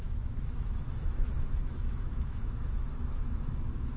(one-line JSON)
{"title": "tandel, corn field", "date": "2011-09-17 19:46:00", "description": "Inside a corn field. The silent atmosphere and the sound of the leaves, that move in the mild late summer wind. On a path nearby a horse moving uphill. Then the sound of a plane passing the sky.\nTandel, Kornfeld\nIn einem Kornfeld. Die stille Atmosphäre und das Geräusch der Blätter, die sich im milden Spätsommerwind bewegen. Auf einem angrenzenden Weg geht ein Pferd den Hügel hinauf. Dann das Geräusch von einem Flugzeug am Himmel.\nTandel, champ de maïs\nDans un champ de maïs. L’atmosphère immobile et le bruit des feuilles que déplace le vent d’une douce journée de fin de l’été. Sur un chemin adjacent, un cheval monte dans la colline. Puis le bruit d’un petit avion traversant le ciel.", "latitude": "49.90", "longitude": "6.18", "altitude": "280", "timezone": "Europe/Luxembourg"}